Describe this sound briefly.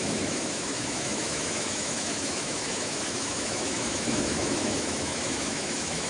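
Thunderstorm downpour: heavy rain falling steadily.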